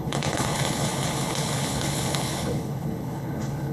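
E-liquid sizzling and crackling on a freshly built 0.11-ohm dual coil of 22-gauge 316L stainless steel wire as the mod is fired. A few sharp pops come near the start, one more at about a second and a half, and the sizzle dies away at about three seconds.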